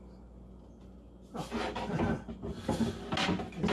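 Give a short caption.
Shelf boards being slid and knocked into place in a flat-pack kitchen cart: a run of knocks and scraping rubs of board against the cabinet.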